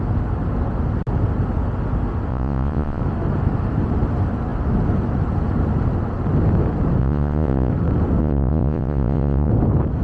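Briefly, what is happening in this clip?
A car driving.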